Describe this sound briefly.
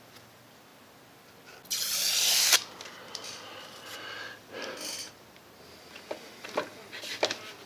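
Handling of a welding helmet and its thin clear plastic cover lens: rubbing and scraping with scattered light clicks.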